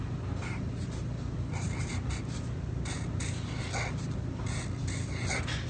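Black marker pen writing letters in a series of short scratchy strokes, a few with a brief squeak, over a steady low hum.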